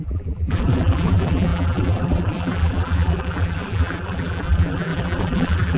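A motorboat's engine running with a steady low drone under a loud rush of wind and water, which cuts in abruptly about half a second in.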